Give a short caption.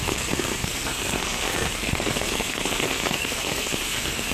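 Heavy rain pouring onto a paved street, puddles and leafy trees.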